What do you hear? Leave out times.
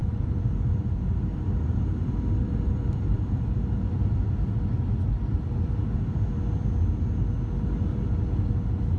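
Steady, even noise inside a jet airliner's cabin on approach to landing, heard at a window seat over the wing, with a faint steady hum running through it.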